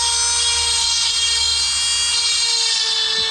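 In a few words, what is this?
power tool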